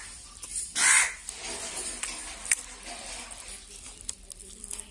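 A crow cawing twice, about a second apart, near the start; harsh calls, loud against the background.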